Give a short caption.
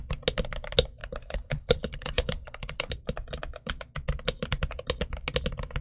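Continuous fast typing on an FL-Esports CMK98 mechanical keyboard fitted with linear Kailh Box Red switches and SA-profile double-shot PBT keycaps: a dense stream of keystrokes.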